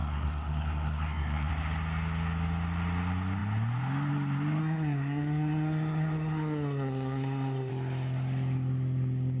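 Dodge Ram pickup's Cummins diesel engine pulling away under heavy fuelling and blowing thick black smoke. A low throbbing engine note climbs in pitch about three and a half seconds in, with a high whine rising alongside, holds, then eases down near the end as the truck goes past.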